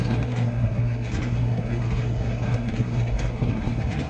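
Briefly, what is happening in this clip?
Military truck's engine running while driving on the road, with road noise throughout.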